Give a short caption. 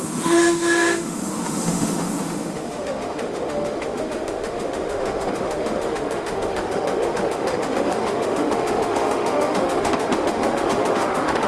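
Miniature live-steam locomotives on riding-scale track: steam hiss with a regular beat of exhaust and wheels clicking on the rails as one train passes.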